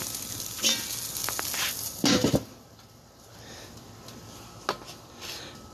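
Beef back ribs sizzling on the grate of a charcoal Weber kettle grill, then a loud metal clank about two and a half seconds in as the kettle lid is set on, after which the sizzle is muffled and much quieter. A single short click follows a couple of seconds later as the lid's top vent damper is set.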